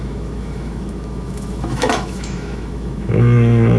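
A single sharp click about two seconds in as an Anderson Powerpole contact is worked into the 30-amp slot of a ratcheting crimper. Near the end a low, steady hum starts, a person humming as he squeezes the crimper.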